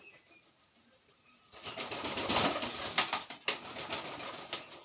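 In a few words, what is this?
pigeon wings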